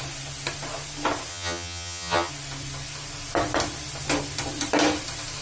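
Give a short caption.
Grated carrots sizzling in ghee in a metal kadhai, sautéed to dry off their water.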